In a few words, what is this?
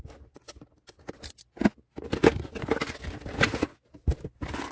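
plastic bag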